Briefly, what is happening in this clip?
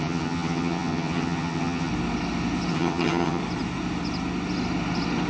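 Hidromek HMK 230LC crawler excavator's diesel engine running steadily as the machine digs earth, with a few short knocks spread through.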